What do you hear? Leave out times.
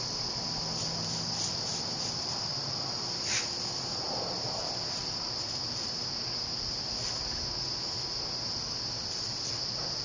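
Steady, high-pitched insect chorus trilling without a break, with a few faint clicks scattered through it.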